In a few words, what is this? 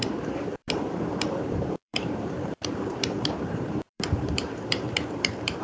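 stylus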